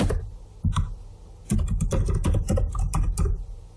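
Computer keyboard keystrokes: a few separate key presses, then a quick run of about a dozen keys as a username and password are typed in.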